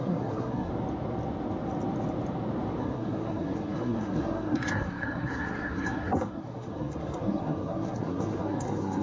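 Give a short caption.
Steady road and tyre noise of a car at highway speed, heard from inside the cabin.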